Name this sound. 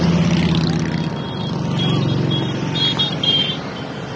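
paramotor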